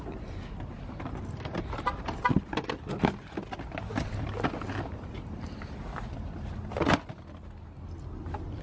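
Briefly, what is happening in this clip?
Boxes and toys being shifted around in a packed car trunk: scattered knocks, taps and cardboard handling.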